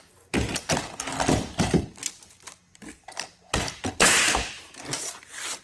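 Pneumatic coil roofing nailer firing nails into asphalt shingles, amid clacks and knocks of the tool being set down and moved. The loudest shot, with a hiss of air, comes about four seconds in.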